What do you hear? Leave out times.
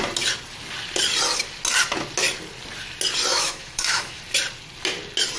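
A utensil stirring bottle gourd curry with tomatoes in a metal kadai.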